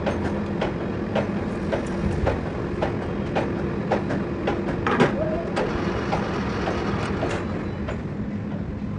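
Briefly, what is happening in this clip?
Workshop machinery humming steadily, with frequent light metal clicks and a few sharper knocks as a metal lathe's tailstock and chuck are worked by hand with a chuck key.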